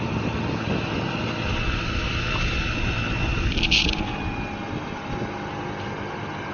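50cc moped engine running steadily while riding, with wind rushing over the microphone. A brief hiss about three and a half seconds in.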